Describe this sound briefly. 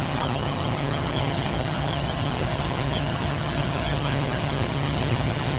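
Steady low hum of a distant motorboat engine over wind and water noise.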